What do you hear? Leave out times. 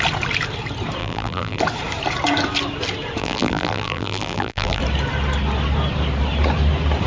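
Hands washing vegetables in a large aluminium basin of water, with irregular splashing and sloshing as they are rubbed and swirled.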